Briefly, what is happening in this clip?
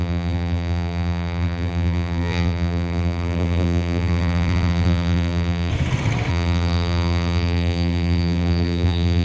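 Motorcycles and cars passing in street traffic, their engines running with a loud, steady low rumble and short horn toots.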